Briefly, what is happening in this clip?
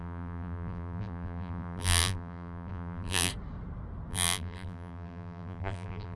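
WD-40 aerosol can sprayed through its straw in several short hissing bursts onto the rusty brake caliper and its bolts.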